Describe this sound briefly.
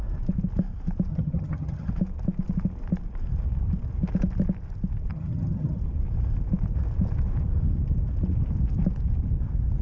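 Trek Roscoe 6 hardtail mountain bike ridden over rough trail.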